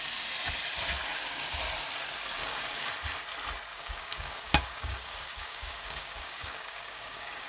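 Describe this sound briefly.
Prawns simmering in a sauce in a frying pan, sizzling steadily, with sharp clicks and scrapes from a metal slotted spatula.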